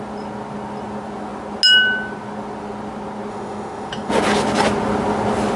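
A forged steel knife blade clinks once against a glass of ferric chloride etchant, and the glass rings briefly. Near the end a paper towel rustles as it wipes the blade.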